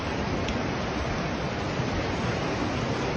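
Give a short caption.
Floodwater rushing along a street after heavy rain.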